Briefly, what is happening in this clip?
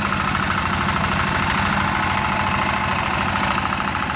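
Yanmar TF85 single-cylinder diesel engine on a two-wheel hand tractor running steadily with a fast putt-putt beat, under load as it drags cage wheels through paddy mud.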